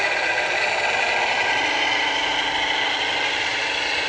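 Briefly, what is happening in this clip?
Radio-controlled scale-model wheel loader's electric motors whirring as it drives and turns, a whine rising and falling with its movement, and a steady low hum that switches on and off several times.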